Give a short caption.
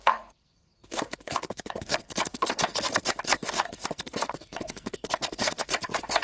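Chef's knives chopping onion on a wooden cutting board. A few single strokes.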